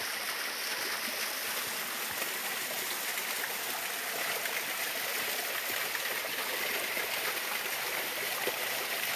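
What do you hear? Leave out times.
Small waterfall splashing down a rock face: a steady, hissing rush of falling water that does not change.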